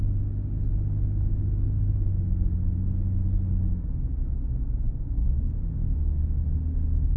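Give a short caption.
Car driving on city streets: a steady low engine hum whose pitch shifts several times as the car changes speed, over a continuous rumble of road and tyre noise.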